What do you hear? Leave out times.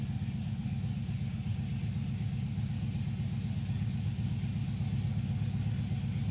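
Stock GM LS1 5.7-litre V8 running on open headers just after its first start. It runs unevenly.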